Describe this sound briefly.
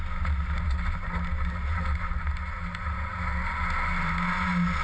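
Mitsubishi Lancer Ralliart driving on a snowy ice road, heard from a camera mounted on the outside of the car: engine note with road and wind hiss.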